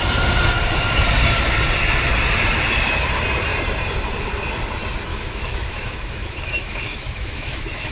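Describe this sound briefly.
Passenger train passing close by.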